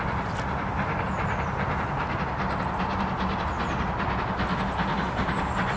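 Steam locomotive hauling a freight train, approaching but not yet close: a steady rumble with a quick, even beat, growing slightly louder toward the end.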